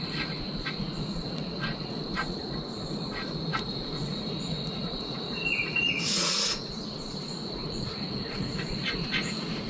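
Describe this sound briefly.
Steady, high-pitched drone of insects, with a few short trills and light knocks and clatters from handling meat on a grill grate.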